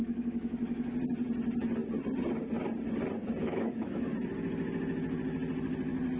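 Kawasaki Ninja 400's parallel-twin engine running through an SC Project slip-on exhaust, a steady, deep exhaust note.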